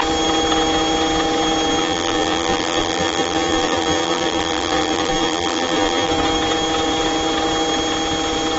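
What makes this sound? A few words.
intercom hum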